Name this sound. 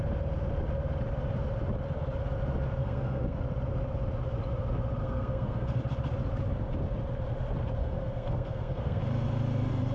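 vehicle engine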